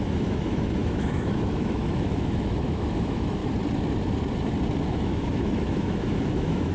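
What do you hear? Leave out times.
Steady rushing of water pouring out of a concrete spillway pipe into a creek pool, an unbroken, even noise.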